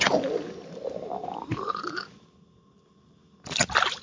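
A walleye dropped back into an ice-fishing hole, a brief splash of water about three and a half seconds in. It follows a slowly rising tone in the first two seconds.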